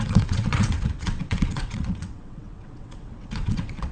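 Typing on a computer keyboard: a quick run of keystrokes for about two seconds, a short pause, then a few more keys near the end.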